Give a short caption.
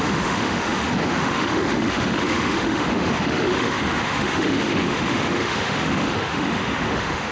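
Wind buffeting the microphone of a camera riding on a moving bicycle, a steady fluttering low rumble mixed with tyre noise on the asphalt cycle path.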